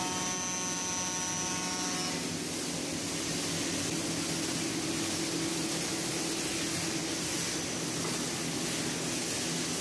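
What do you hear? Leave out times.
Northwood CNC stone router's spindle running with its water-cooled tool working a granite or quartz slab: a steady hiss of water spray and grinding under a whine.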